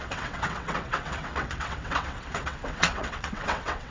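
Electric hair clipper with a number 2 guard running against the back of the head, a steady low hum with a fast crackle of clicks as it cuts through the hair.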